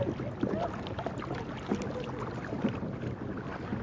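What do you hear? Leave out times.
Kayak paddles dipping and splashing in the water, with drips and small irregular knocks.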